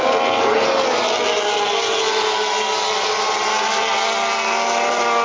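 Racing motorcycle engine running at high revs through a corner. Its note sags slightly, then climbs again near the end as the bike accelerates.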